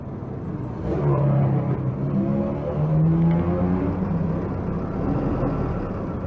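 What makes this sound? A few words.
motorcycle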